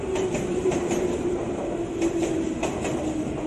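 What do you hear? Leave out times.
KRL Commuter Line electric train running along the platform and slowing, its motor whine falling steadily in pitch, while the wheels clack over rail joints in close pairs.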